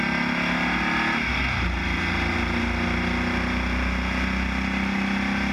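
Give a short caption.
Formula Vee racing car's air-cooled Volkswagen flat-four engine running hard under acceleration.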